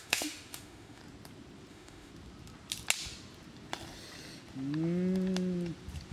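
Open wood fire crackling with several sharp pops and brief hisses. Near the end comes a single drawn-out animal call, about a second long, that rises then falls in pitch.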